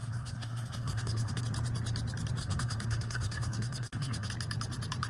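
Steel fork beating raw eggs in a bowl, the tines scraping and clicking against the bowl in fast, even strokes, with a brief pause about four seconds in.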